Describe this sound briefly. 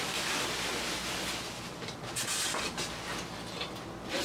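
Unboxing sounds: a cardboard box being opened and a bamboo laptop desk slid out and unwrapped from bubble wrap and plastic film.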